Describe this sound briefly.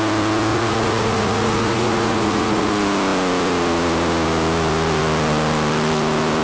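Oscilloscope-demo audio signal: the X-Y waveform that draws the pictures on the scope, heard as a steady buzzing drone of many harmonics whose pitch glides slowly up and down a few times.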